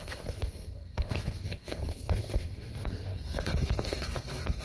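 Handling noise of a camera being propped up on a workbench: scattered light clicks, taps and knocks at an irregular pace.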